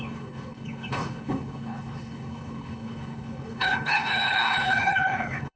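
A rooster crowing once, starting about three and a half seconds in and lasting nearly two seconds, over a steady low hum. A few short chirps come before it.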